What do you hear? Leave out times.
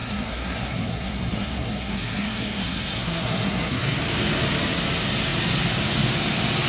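Business jet's turbofan engines whining steadily as it rolls along the runway.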